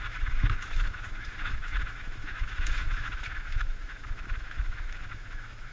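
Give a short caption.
Mountain bike riding fast down a rough dirt-and-rock trail, picked up by a GoPro mounted on the bike.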